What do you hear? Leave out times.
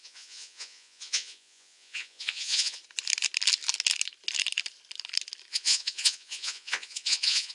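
Plastic blind-box toy packaging crinkling and tearing as it is opened by hand.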